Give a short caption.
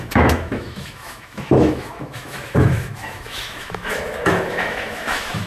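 A Boerboel and a French bulldog play-fighting: irregular scuffling and dog vocal noises.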